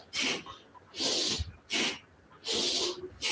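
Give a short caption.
A person breathing audibly and rhythmically through the nose in time with a yoga hand exercise, opening the hands and making a fist.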